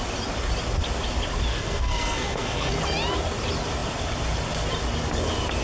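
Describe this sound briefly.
Wetland bird calls.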